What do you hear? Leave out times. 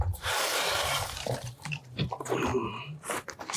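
Shovel working gravel on top of a stone-filled wire-mesh gabion basket, spreading the gravel filter layer into the gaps between the stones. Stones crunch and clink throughout.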